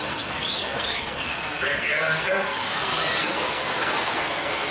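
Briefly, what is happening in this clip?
Radio-controlled off-road trucks racing on a dirt track, their motors whining and swooping up and down in pitch with the throttle, over a background of indistinct voices.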